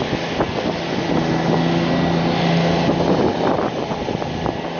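Wind buffeting the microphone, with scattered knocks and rustling as belongings are gathered up. A steady low hum sounds for about two seconds in the middle.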